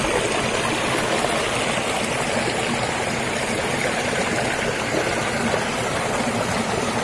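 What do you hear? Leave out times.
Shallow rocky stream running over stones and boulders: a steady rush of water.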